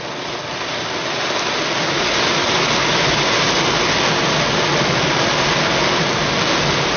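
Water spray from a Christ automatic car wash beating on the foam-covered windscreen and roof, heard from inside the car. It gets louder about one and a half seconds in and then stays steady.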